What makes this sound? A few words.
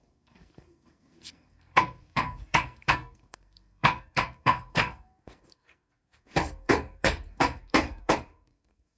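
knocking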